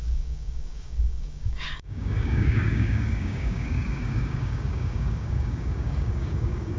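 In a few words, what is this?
traffic ambience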